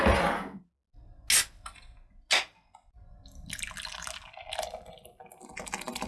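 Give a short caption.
A short loud rush of noise, two sharp clicks.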